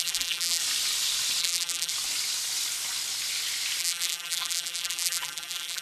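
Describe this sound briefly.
Panko-breaded grouper cheeks frying in hot oil in a skillet: a steady, even sizzle, with a few faint clicks of metal tongs.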